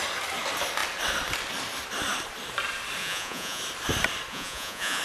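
Hockey skate blades scraping the ice in a run of rhythmic strides, picked up close by a helmet-mounted camera, with a sharp knock about four seconds in.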